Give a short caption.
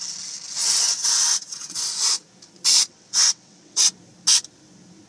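Aerosol can of 3M Super 77 spray adhesive hissing.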